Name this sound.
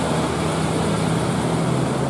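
air horn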